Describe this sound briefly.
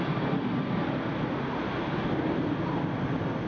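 Boeing 747 freighter's four jet engines at take-off power as it climbs away: a loud, steady jet noise with a whining tone that slowly falls in pitch.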